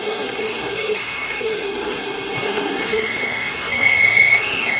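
Steady rush of air over the canopy of a Speed Astir glider in flight. Thin steady tones sit over it: a low one that stops twice, and a higher one that shifts up and down in pitch.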